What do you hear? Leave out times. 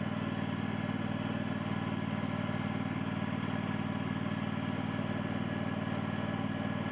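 Sabre by John Deere lawn tractor's V-twin engine running steadily.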